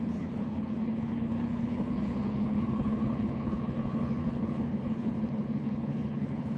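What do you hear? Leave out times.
Rear-mounted Cummins ISL9 diesel engine of a 2011 NABI 416.15 transit bus heard from the back seats, running under way with a steady low drone.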